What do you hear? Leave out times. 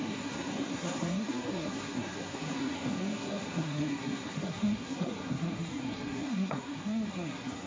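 Chinese diesel air heater running at full output, its combustion fan and burner giving a steady hum, with indistinct voices in the background.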